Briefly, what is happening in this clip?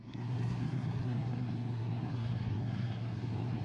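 Off-road vehicle's engine running steadily as it drives through deep water.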